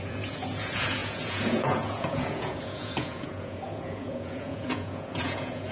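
A metal serving spoon clinking against a ceramic bowl as vegetable stew is spooned in: a few faint clinks, the sharpest about one and a half seconds in.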